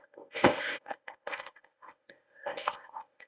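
A screwdriver on a screw and the plastic air-duct shroud inside an iMac G5 being handled and lifted out: a short scrape about half a second in, then scattered light clicks and taps.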